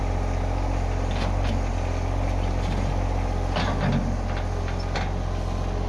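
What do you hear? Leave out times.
Yanmar compact tractor's diesel engine idling steadily.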